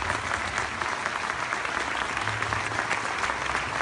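Audience applauding steadily, a sustained round of clapping welcoming a speaker to the podium.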